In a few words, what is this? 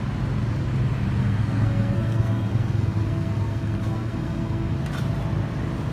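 street traffic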